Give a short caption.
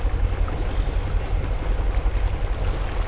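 Motorboat under way at trolling speed: a steady low rumble of engine and wind over the microphones.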